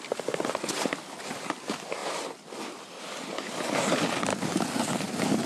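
A hiker's footsteps on the trail: irregular scuffs and crunches mixed with clothing and handling rustle, a little louder in the second half, with one sharp click near the end.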